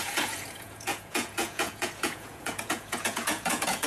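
Small whisk stirring a milky water-and-oil body-spray mix in a plastic tub, clicking and tapping against the tub's sides about four times a second after a brief lull near the start, quickening toward the end.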